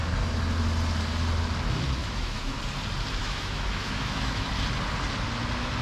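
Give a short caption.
Night thunderstorm.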